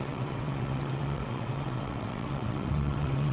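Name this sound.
ambient noise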